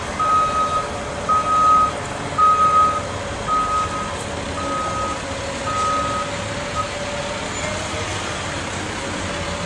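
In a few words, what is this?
reversing alarm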